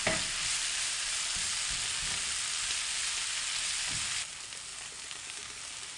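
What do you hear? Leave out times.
A wooden spatula knocks against a plate and a nonstick frying pan.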